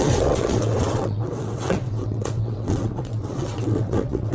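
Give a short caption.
A tall cardboard banjo shipping box being opened and handled: scraping and tearing of cardboard and packing tape in several short spells, with many scattered clicks and knocks, over a steady low hum.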